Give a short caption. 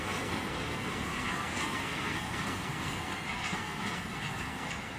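Freight train of open-top wagons rolling past and moving away, its rumble fading steadily into the distance.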